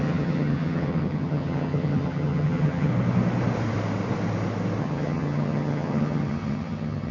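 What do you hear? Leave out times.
Aluminium work boat's engines running under heavy power with a steady low drone, its wash churning the water as it pivots into the berth.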